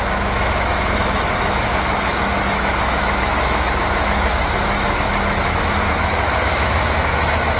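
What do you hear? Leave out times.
Diesel engine of a Freightliner semi-truck running steadily, a continuous low rumble.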